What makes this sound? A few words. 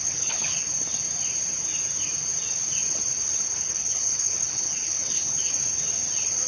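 insects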